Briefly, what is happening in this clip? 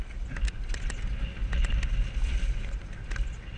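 Mountain bike descending a rocky dirt trail at speed.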